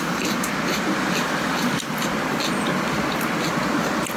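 Steady road-traffic noise, with a few sharp crunches as a raw serrano pepper is bitten and chewed.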